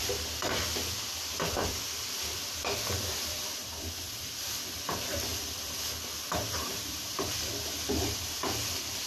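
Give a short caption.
Spatula stirring grated carrots frying in ghee in a nonstick kadhai.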